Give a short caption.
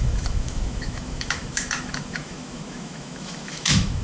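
Light metallic clicks and knocks as a Panzer AR12 Pro shotgun's barrel nut tool is hooked on and the gun is handled on the bench, over a low handling rumble.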